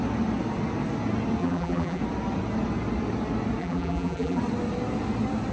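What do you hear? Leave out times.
JR East E233-series electric commuter train pulling out of a station platform, with a steady rumble of wheels and running gear and a faint motor whine that changes pitch as the train gathers speed.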